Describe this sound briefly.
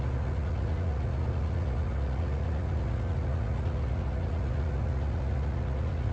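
Straight-piped Farmall Super M tractor engine running steadily, driving the sawmill with the blade spinning free between cuts.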